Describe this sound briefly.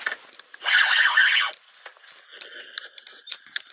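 Fishing tackle being handled.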